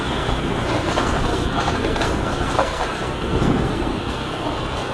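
Motorcycle riding along a bumpy dirt track: the engine runs under a steady rush of wind on the microphone, with frequent light knocks and rattles from the ride.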